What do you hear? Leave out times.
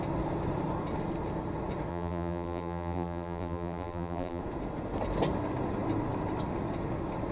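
Semi truck's diesel engine and road noise heard inside the cab, a steady low rumble while driving slowly.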